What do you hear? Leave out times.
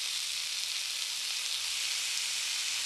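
Raw chicken strips sizzling in very hot oil in a stainless steel skillet as they are laid in to sear: a steady, even frying hiss.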